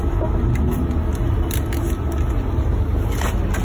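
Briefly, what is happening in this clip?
A burning JanSport backpack crackling.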